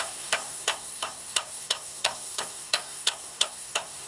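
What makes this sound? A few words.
hammer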